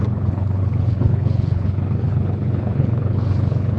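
Boat's outboard motor running steadily at low trolling speed, a low even hum.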